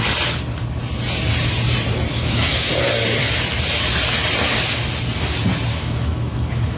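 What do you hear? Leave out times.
Plastic food packaging being handled and opened, crinkling and rustling in several bursts over a steady low hum.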